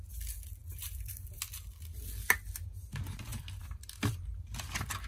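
A seasoning shaker shaken over moose steaks on a paper plate, making a run of small rattling clicks and rustles, with one sharp click about two seconds in. Later comes soft handling noise as the meat is turned over on the plate.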